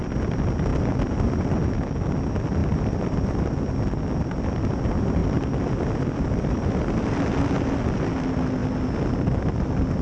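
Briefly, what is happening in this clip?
On-board sound of the E-flite Valiant 1.3m RC plane's electric motor and propeller running under power, a steady high whine under heavy wind rush over the plane-mounted microphone.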